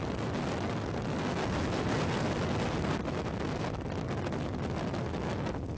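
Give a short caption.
Steady wind rush and road noise from driving at speed, with wind buffeting the microphone.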